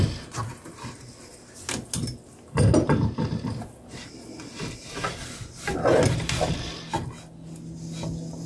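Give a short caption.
Handling noise: a few scattered knocks and bumps as a replica championship belt is shifted and slid into place under a C-clamped 2x4.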